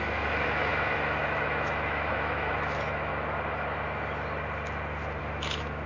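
Class 55 Deltic diesel locomotive's twin Napier Deltic engines droning steadily as it hauls a passenger train, with a brief high chirp near the end.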